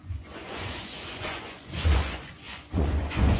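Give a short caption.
Small Maltese–Shih Tzu mix dog nosing through a felt snuffle mat: irregular rustling of the felt strips.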